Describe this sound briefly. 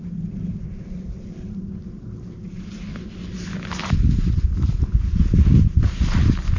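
Steady low electric hum of a bow-mounted trolling motor.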